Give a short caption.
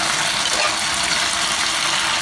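Chicken pieces and vegetables sizzling steadily in a pan of sauce. About ten sharp clicks are scattered through it as a utensil knocks against the pan during stirring.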